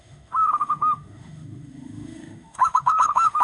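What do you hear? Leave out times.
Zebra dove (local perkutut) cooing.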